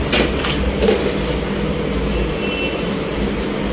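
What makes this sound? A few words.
kitchen handling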